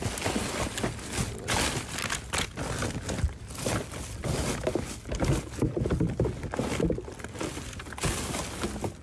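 Plastic garbage bags rustling and crinkling as they are pulled and shifted about in a bin, with irregular hard clinks and knocks of the contents among them.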